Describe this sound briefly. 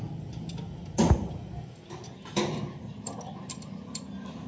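Metal hand tools clinking and knocking against a tractor's engine parts and bolts.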